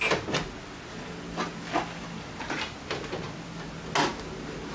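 Scattered light clicks and knocks of hands and a cordless drill being handled at the front of a van, with one sharper knock about four seconds in.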